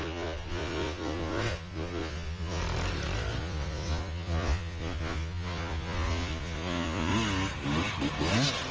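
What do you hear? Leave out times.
Enduro dirt bike engine running off-road, its revs rising and falling again and again as it is ridden over rough forest ground, with clattering and scraping from the bike.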